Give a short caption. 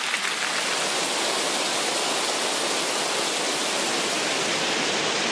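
Heavy rain pouring steadily onto dense broad-leafed rainforest foliage, a loud, even hiss.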